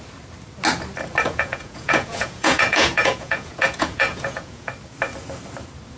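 Metal parts of an electric dirt bike's belt drive and swingarm clicking and knocking as they are pushed and shifted by hand while being lined up. There is a quick irregular run of sharp clinks starting about half a second in, bunched most thickly near the middle, and dying away about five seconds in.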